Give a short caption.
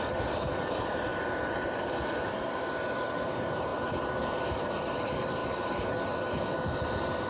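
Professional stand-mounted dog grooming dryer running steadily: a rush of blown air with a thin, steady motor whine.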